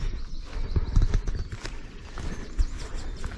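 Walking noise picked up by a GoPro Hero 10's built-in microphone: irregular footfalls and handling knocks over a low wind rumble. The sound cuts off suddenly just before the end.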